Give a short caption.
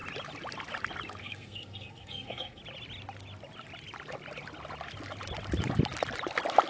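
A flock of ducklings peeping constantly, many high calls overlapping.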